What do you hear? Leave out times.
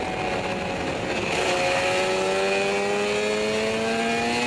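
Yamaha 750 two-stroke racing motorcycle engine heard on board at speed, its pitch climbing through each gear and dropping back at the shifts, easing off for corners and pulling hard again. Wind rush runs under it.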